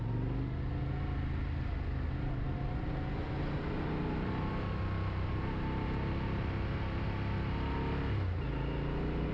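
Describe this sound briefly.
Yamaha Ténéré 700's parallel-twin engine running under way, its pitch repeatedly rising as it accelerates and dropping back at each gear change.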